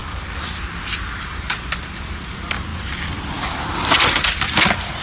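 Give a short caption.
Skateboard wheels rolling over concrete, a steady low rumble.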